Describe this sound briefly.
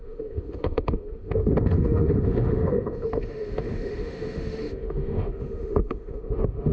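Scuba diver breathing underwater through a regulator.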